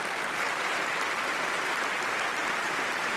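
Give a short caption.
Large crowd applauding steadily, starting suddenly and keeping up an even, dense clapping.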